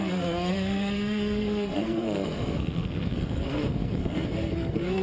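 Two-stroke 125cc motocross bike engine at high revs on the track, held steady for about two seconds, dropping off about two seconds in, then revving back up near the end.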